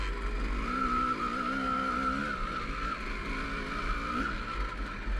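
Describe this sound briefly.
Off-road dirt bike ridden at speed: the engine holds its revs with small rises and falls, and wind rumbles on the microphone.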